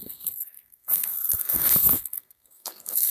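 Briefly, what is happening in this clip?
Dry brush and leafy branches rustling and crackling in several separate bursts as branches are pulled and broken off a shrub.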